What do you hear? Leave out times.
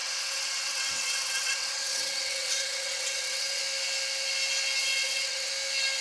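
Dremel rotary tool running at high speed with a steady whine, its burr grinding into wood in short passes so the rasp comes and goes.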